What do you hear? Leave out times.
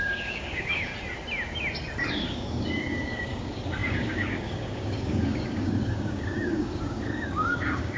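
Several small songbirds singing and calling over one another, a dense run of quick chirps and short falling whistles.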